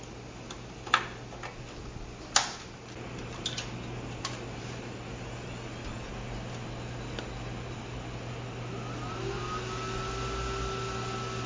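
Desktop PC memory module being pushed into its slot: several sharp plastic clicks of the RAM slot latches, the loudest about two and a half seconds in. The computer is then powered on and its fans run steadily, with a held tone sounding for the last couple of seconds.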